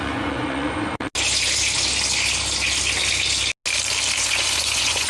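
A steady mechanical hum cuts off suddenly about half a second in. After it comes a loud, even rush of running water, broken once by a brief dropout.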